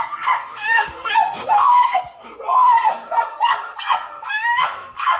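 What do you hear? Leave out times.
A high-pitched voice in quick, choppy bursts, speech-like and laughing, with no clear words.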